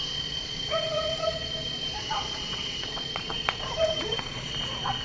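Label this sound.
insects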